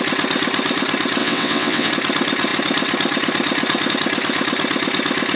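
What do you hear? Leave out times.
Wolseley WD8 air-cooled single-cylinder stationary engine running steadily at a slow even beat, revived after its points and plug were cleaned.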